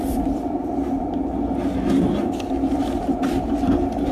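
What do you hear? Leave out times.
Flat cardboard mailer being handled on a tabletop: light scraping and rubbing, with a few soft knocks and clicks over a steady low hum.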